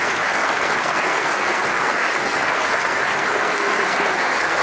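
A dinner audience applauding steadily, a dense, sustained clapping from many hands at the close of a speech.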